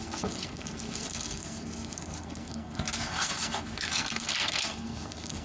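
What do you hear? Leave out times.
Aluminium foil crinkling and raw chicken drumsticks squishing as hands rub seasoning into them in a foil-lined baking pan.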